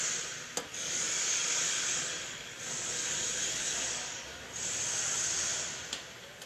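Repeated rubbing hiss of a cotton-gloved hand working the fuel pump module into the fuel tank opening, in four long strokes with short gaps. There is a sharp click a little under half a second in and a faint one near the end.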